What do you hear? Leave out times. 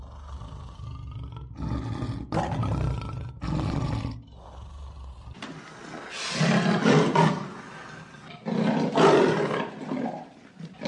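A lion roaring, a run of deep, rough roars.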